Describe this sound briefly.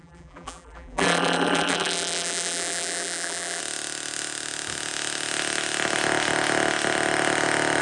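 High-voltage electric arc jumping from a 3D-printed hammer prop to a sheet of paper, a loud steady buzz.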